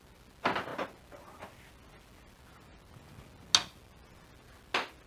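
Large steel engine lid of a 1954 VW barndoor bus being unlatched at its handle and swung open: a short run of metallic knocks and rattles under a second in, then single sharp metal clicks near four and five seconds as the lid goes up on its hinges.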